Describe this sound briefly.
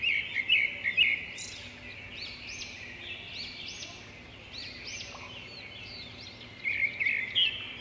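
Several songbirds singing in deciduous woodland, overlapping songs and quick trills over a faint steady background.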